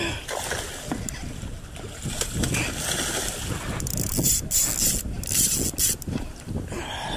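Wind buffeting the microphone: a steady low rumble, with louder bursts of hiss about three and a half to five and a half seconds in.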